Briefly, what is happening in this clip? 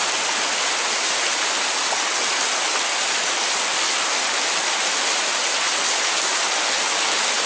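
Steady rain falling: a dense, even hiss that holds without breaks.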